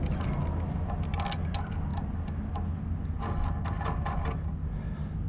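Light metallic clinks and ticks of a steel nut and washer being handled and threaded by hand onto a hitch bolt, in a few short clusters, over a steady low rumble.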